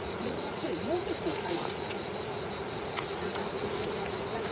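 An insect chirping in a steady, even rhythm of short high pulses, about five a second, with faint distant voices underneath.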